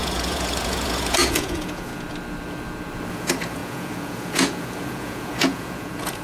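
A low machine hum cuts off with a loud click about a second in, followed by several sharp, irregular clicks of a small metal key being turned in a switch panel.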